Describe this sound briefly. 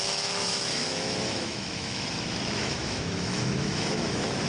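Demolition derby car's bone-stock V8 engine running, revving up and down several times, with other derby cars' engines running around it.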